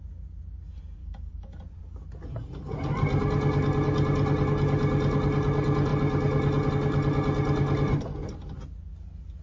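Electric home sewing machine stitching a seam: it speeds up about two and a half seconds in, runs steadily at a fast even stitch for about five seconds, then stops.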